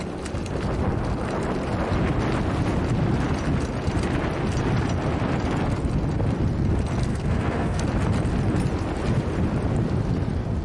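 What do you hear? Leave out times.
Wind buffeting the microphone while a mountain bike rolls over a gravel road, with a constant crunch and rattle of tyres on loose stones and a clattering bike.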